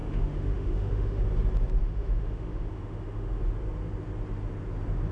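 Volkswagen Caddy van with a 2-litre engine, driving on the road, heard from inside the cabin: a steady low rumble of engine and tyre noise.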